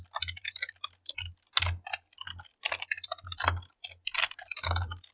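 Typing on a computer keyboard: a quick, irregular run of keystrokes, some struck harder than others.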